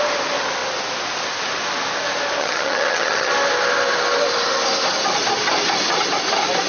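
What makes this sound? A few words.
steam locomotive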